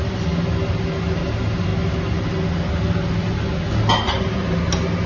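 A steady low machine hum with a hiss over it, as a karahi of spiced cauliflower fries on a kitchen stove and green peas are tipped in. Two brief scraping strokes come about four and five seconds in, and the sound cuts out for an instant just before the end.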